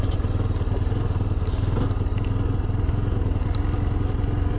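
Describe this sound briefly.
Yezdi Scrambler's single-cylinder engine running steadily as the motorcycle is ridden, with crunching and scraping from the tyres on a rough mountain road.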